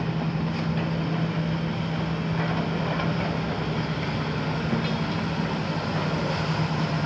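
Hitachi demolition excavator's six-cylinder Isuzu diesel engine and hydraulics running steadily with a constant low hum. A sudden loud crash of concrete rubble comes near the end as the demolition grab works the debris pile.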